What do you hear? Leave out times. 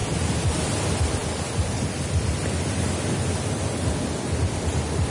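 Sea surf breaking and washing up a sandy beach, a steady rushing noise, with wind rumbling on the microphone.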